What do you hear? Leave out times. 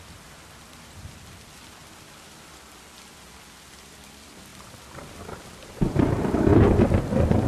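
Rain on a bus window, heard from inside as a steady hiss.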